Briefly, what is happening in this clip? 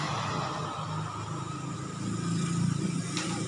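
A steady mechanical rumble, like a running engine.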